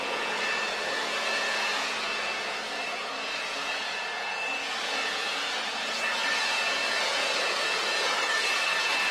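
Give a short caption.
Corded electric leaf blower running steadily: a rushing blast of air with a high-pitched motor whine.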